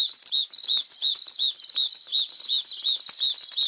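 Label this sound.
cricket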